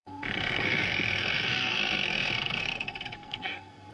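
A loud, steady hiss-like noise with a low hum underneath, starting a moment in and fading with a fluttering about three seconds in.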